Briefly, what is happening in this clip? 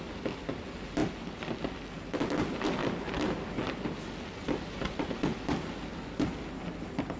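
Fireworks display: a dense string of bangs and crackles from aerial shells bursting over a rumbling background.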